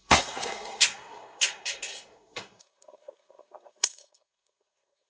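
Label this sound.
gunshot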